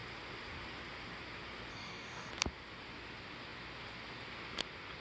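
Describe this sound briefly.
Steady hiss of rain in a night thunderstorm.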